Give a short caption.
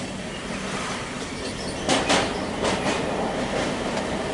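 Passenger train running at speed, heard from an open coach doorway.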